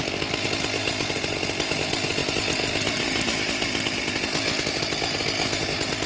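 Chainsaw running steadily, fading out near the end.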